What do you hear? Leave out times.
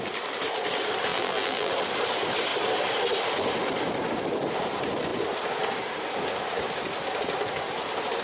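Ride-on miniature railway train running along its track, heard from aboard: a steady running noise from the small wheels on the rails, with light clicks over the rail joints.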